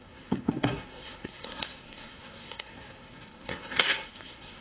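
Roasted beef marrow bones being handled on a lettuce-lined platter as one is picked up: scattered clicks and knocks, the louder ones about half a second in and about four seconds in.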